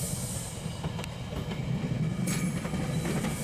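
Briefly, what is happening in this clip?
GO Transit bi-level passenger coaches rolling past behind cab car 310, wheels clicking over the rail joints over a steady low rumble, with a few brief high wheel squeals.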